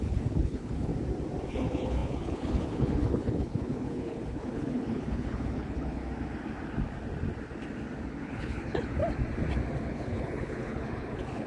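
Wind buffeting the microphone: a steady, unsteady-level rush of noise, strongest in the low end.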